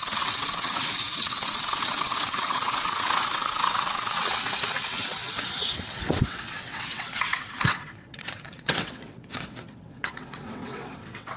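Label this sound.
toy train motor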